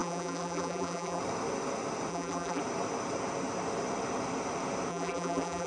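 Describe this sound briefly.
Stainless steel wire brush scrubbing aluminum coil tubing in quick, rhythmic strokes.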